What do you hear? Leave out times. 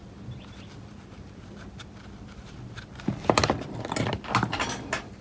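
A small brush scrubbing the drive motor of a Sony Walkman cassette mechanism.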